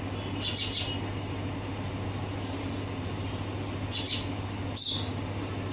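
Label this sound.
bird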